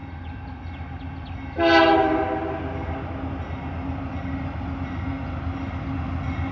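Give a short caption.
Union Pacific diesel locomotive's air horn sounding four blasts: long, long, short, long, the standard grade-crossing signal. The last blast is the loudest, and the locomotives' low rumble grows as the train draws near. There are a few sharp clicks along the way.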